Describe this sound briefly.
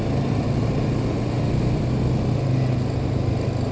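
2012 Honda Rancher 420 ATV's single-cylinder engine running steadily under way on a dirt trail, heard from the rider's seat.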